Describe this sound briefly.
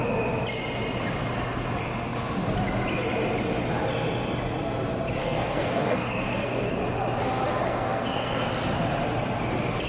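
Badminton doubles rally in a large echoing indoor hall: rackets strike the shuttlecock again and again, with short high squeaks of court shoes, background voices from players around the hall, and a steady low hum.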